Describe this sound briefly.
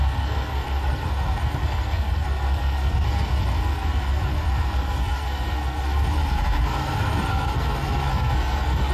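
Diesel engines of JR West KiHa 47 and KiHa 40 railcars idling at a standstill.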